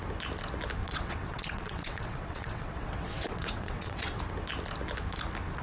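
Pomeranian puppies biting and chewing on metal hooks in their mouths: irregular crisp clicks and crunches, several a second, over a faint low hum.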